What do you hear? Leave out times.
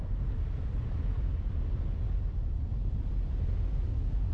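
Wind buffeting the microphone: a steady low rumble.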